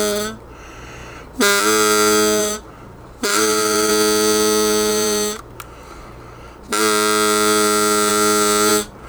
Sound effects > Objects / House appliances
A fart whistle or a low pitched party horn.